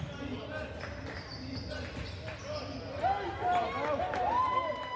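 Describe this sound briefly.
Live basketball game in a gym: a basketball bouncing on the hardwood floor and players' feet on the court, with voices calling out. The sound echoes in the large hall.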